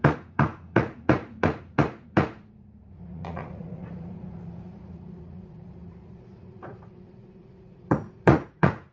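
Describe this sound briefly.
Hammer tapping a steel A2 front sight gas block onto a rifle barrel to seat it: a quick run of about thirteen sharp metal knocks.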